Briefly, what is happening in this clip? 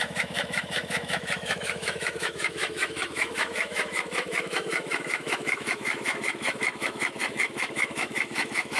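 Small single-cylinder petrol engine driving a flywheel chaff cutter (toka) that is chopping green fodder, running with a steady rapid beat.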